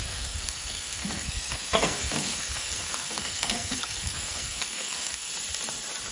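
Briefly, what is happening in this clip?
Food sizzling as it cooks: a steady high hiss with scattered small clicks and pops.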